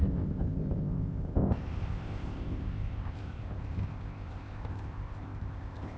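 Wind rumbling on the microphone while skating along a road, a steady low rumble that changes abruptly just under one and a half seconds in.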